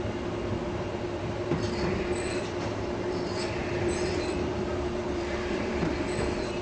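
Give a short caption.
Diesel railcar running along the track, heard from the driver's cab: a steady engine drone with wheel and rail rumble.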